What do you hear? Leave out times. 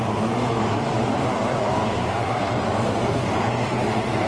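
Sidecar motocross outfits' engines racing, several machines revving up and down over one another as they climb and jump the track.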